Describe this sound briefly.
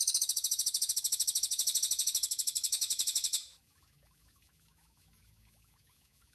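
Belalang kecek, a katydid, stridulating.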